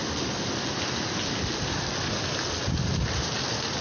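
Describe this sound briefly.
Heavy rain pouring onto concrete rooftops, a dense, steady hiss.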